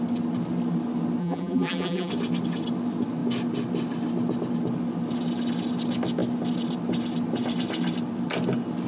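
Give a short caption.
Felt-tip markers scribbling on paper in short, repeated strokes, over a steady low hum.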